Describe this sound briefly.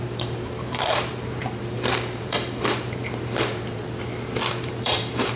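A person chewing a Paqui One Chip Challenge Carolina Reaper tortilla chip with the mouth closed.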